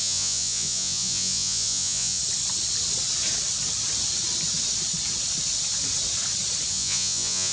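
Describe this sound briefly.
Steady high-pitched drone of insects such as cicadas, with faint rustles of dry leaves.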